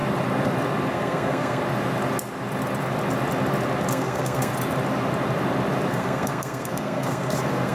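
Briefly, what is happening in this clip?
Metal lathe running, with a counterbore fed from the tailstock cutting into a soft-jaw blank lubricated with WD-40: a steady cutting noise over the machine's hum.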